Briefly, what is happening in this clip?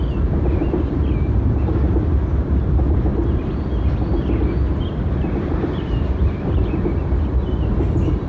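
Freight train of oil tank cars rolling past, a steady low rumble, with birds chirping throughout.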